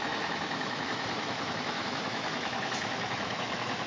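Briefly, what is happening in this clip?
Several tractor engines running as a line of tractors drives slowly past.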